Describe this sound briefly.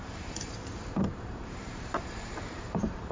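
Half a dozen light metallic clicks and knocks as steel steering-box parts are handled and set against the cast-iron housing, over a steady low background hum.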